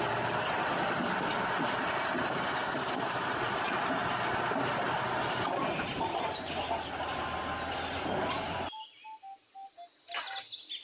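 Komatsu D475A crawler bulldozer's diesel engine running loud and steady, with regular clanks from its steel tracks about two or three times a second. It cuts off suddenly about eight and a half seconds in, leaving faint bird-like chirping.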